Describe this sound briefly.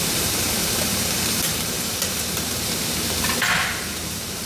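Pancetta sizzling steadily in a hot frying pan.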